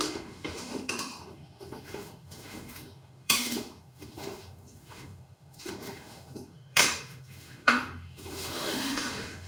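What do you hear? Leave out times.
A spatula scraping and knocking against a cooking pot as chopped raw potatoes are stirred into the fried masala. The scrapes are irregular, with a few sharper knocks.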